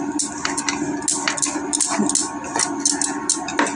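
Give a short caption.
Wooden spatula stirring a dry mix of ground spice powder and crushed peanuts on a steel plate, making irregular light scrapes and clicks against the metal.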